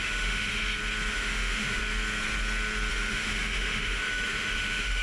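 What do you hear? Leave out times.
440 super stock racing snowmobile's two-stroke engine held flat out at a steady high pitch.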